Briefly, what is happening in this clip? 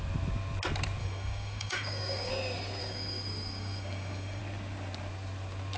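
Sharp clicks and knocks from hands working the controls of a Buell 1125R sportbike with the engine off.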